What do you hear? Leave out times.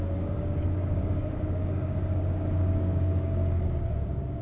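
Isuzu Erga CNG city bus heard from inside the passenger cabin while driving.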